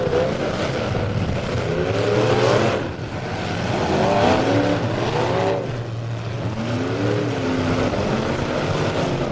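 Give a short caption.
Engines of several demolition derby cars revving hard and dropping back again and again, their pitch sweeping up and down, as the cars shove and ram into one another.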